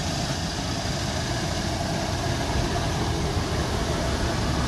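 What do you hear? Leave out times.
Third-generation Toyota 4Runner engine idling steadily.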